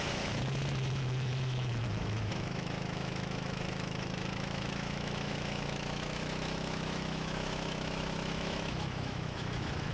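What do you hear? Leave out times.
Go-kart engine running hard under the driver, heard from on board, its pitch slowly rising as the kart speeds up along the straights and falling back as it slows for the corners.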